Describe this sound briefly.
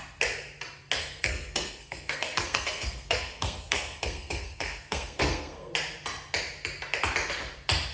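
Tap shoes striking a wooden studio floor in a Shim Sham tap routine: rapid, rhythmic metal taps in phrases.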